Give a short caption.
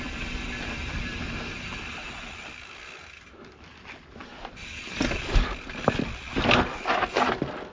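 Mountain bike's rear freehub buzzing steadily as the bike coasts down a dirt singletrack, over the rustle of the tyres.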